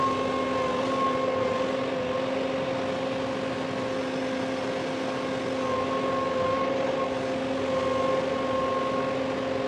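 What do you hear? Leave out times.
LS compact tractor's diesel engine running steadily under load while its front loader lifts and sets down an IBC tote.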